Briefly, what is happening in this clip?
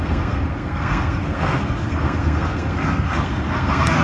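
Steady low rumble of the fuel truck's engine running.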